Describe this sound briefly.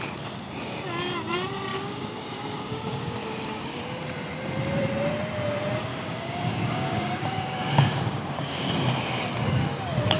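Electric drive motors of a DIY electric inline skate whining faintly under throttle.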